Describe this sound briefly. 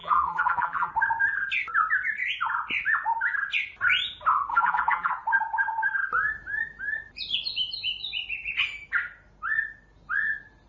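White-rumped shama singing: a near-continuous string of fast, varied whistled phrases with rapid repeated notes and rising and falling sweeps, broken by a few short pauses.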